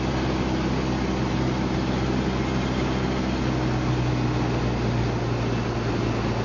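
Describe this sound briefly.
The 180 hp four-cylinder engine and propeller of a Cessna 172 amphibian droning steadily, heard inside the cockpit with air rushing past.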